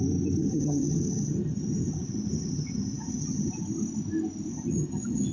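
Insects chirring: a steady, high-pitched chorus over a low rumble.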